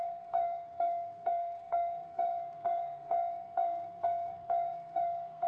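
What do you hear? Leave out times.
Seven Stars in Kyushu cruise train passing close by behind its diesel locomotive and fading away into the distance.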